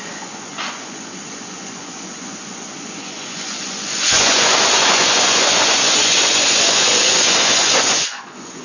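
Stovetop pressure cooker whistling: steam forces out under the weighted valve as a loud hiss for about four seconds, building up briefly and then cutting off suddenly. It is the sign the cooker has come up to pressure, one of the whistles counted to time the cooking.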